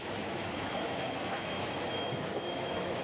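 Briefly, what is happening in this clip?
Toilet tissue and kitchen towel production line running: a steady, dense mechanical clatter and rattle of conveyors and converting machinery.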